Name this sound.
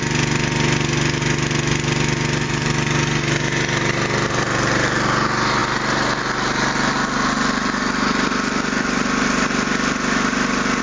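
water pump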